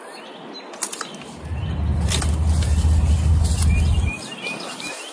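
Bypass loppers snipping through dry hydrangea canes, two sharp snaps a little over a second apart. A low rumble sets in with the second snap and lasts about three seconds. A few short bird chirps come near the end.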